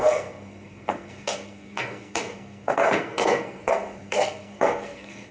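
Metal spatula scraping and knocking against an aluminium kadai as chapati strips and shredded vegetables are stir-fried, about two strokes a second, each dying away with a short metallic ring. The strokes stop near the end.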